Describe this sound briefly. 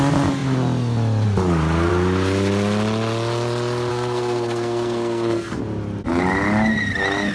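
Car drifting in tight circles: the engine revs climb and drop over and over as the throttle is worked, with tyres squealing and hissing on the pavement.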